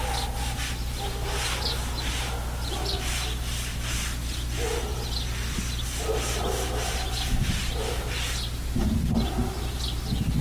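Outdoor ambience of birds chirping over a steady low electrical hum, with a few low rumbles near the end.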